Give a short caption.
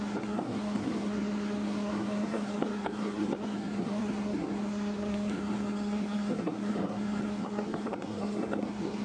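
Tow boat's engine running steadily under load while pulling a wakeboarder, a constant loud drone heard from on board, with wind and rushing water noise over it.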